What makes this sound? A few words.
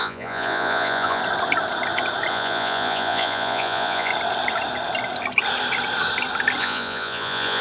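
water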